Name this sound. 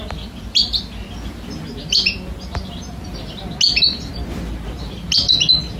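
goldfinch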